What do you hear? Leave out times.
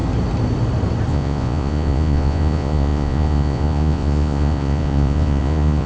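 Private jet's engines heard from inside the cabin as it moves along the runway: a steady deep rumble with a thin, high turbine whine.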